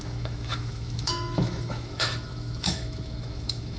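Metal tongs clinking against a large aluminium pot as seared beef steaks are turned over: four sharp clinks, the first with a brief ring, over a steady low hum.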